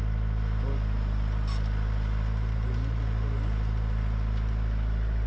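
Komatsu PC60 excavator's diesel engine running steadily while the machine digs and lifts a bucket of soil, with a short click about one and a half seconds in.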